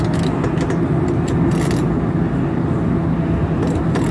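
Light metallic clicks and clinks of hardware being handled and fitted by hand into a steel kayak-rack bracket, scattered irregularly, over a steady low hum.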